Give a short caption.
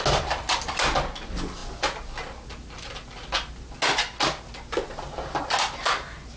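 Nerf blasters being primed and fired: a dozen or so sharp plastic clacks and snaps at irregular moments, several in quick pairs.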